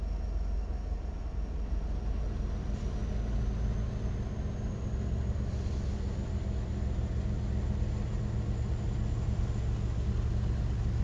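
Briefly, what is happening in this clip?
BNSF diesel locomotives rumbling at low speed.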